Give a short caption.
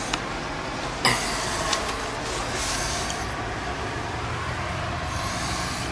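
Carrier central air conditioner's outdoor condensing unit running.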